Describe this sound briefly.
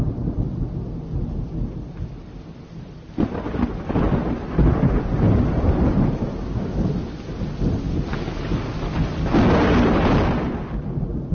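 A thunderstorm: steady rain and rumbling thunder.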